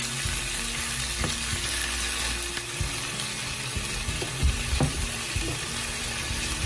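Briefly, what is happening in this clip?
Chopped onion, garlic and ginger sizzling in oil in a frying pan, stirred with a wooden spoon that scrapes and knocks now and then.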